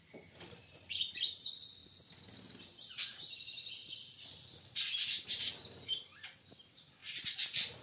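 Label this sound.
budgie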